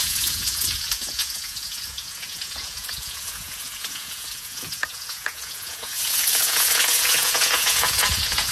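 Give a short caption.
Onions, dried red chillies and spices sizzling in hot oil in a carbon-steel wok as they are stirred, with scattered clicks and scrapes against the pan.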